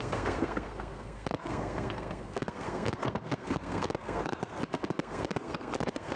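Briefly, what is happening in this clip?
Fireworks display.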